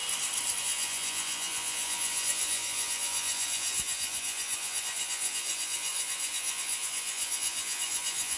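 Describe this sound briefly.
Homemade band sawmill's blade cutting lengthwise through an old coconut log: a steady sawing hiss, strongest in the high range, over a faint constant whine.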